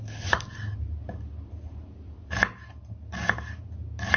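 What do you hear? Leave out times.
Kitchen knife slicing and dicing a red onion on a wooden cutting board: the blade knocks against the board in sharp, irregularly spaced cuts.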